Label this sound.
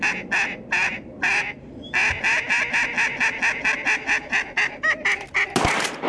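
duck, shotgun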